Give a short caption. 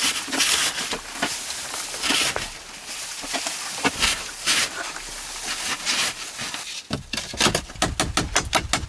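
Claw hammer driving nails into reclaimed pallet boards.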